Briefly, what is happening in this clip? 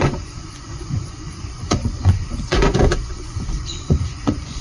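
A K&N cabin air filter being pushed into the plastic cabin filter housing behind the glove box of a 2023 Kia Niro: scattered plastic clicks, knocks and scraping as it is worked into its slot.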